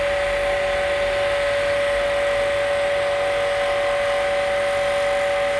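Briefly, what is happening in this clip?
Woodturning lathe running at a steady speed with a steady high motor whine, while a Robert Sorby TurnMaster carbide cutter in shear-cut mode takes light finishing cuts along the outside of the spinning wooden box blank, with a light hiss of the cut.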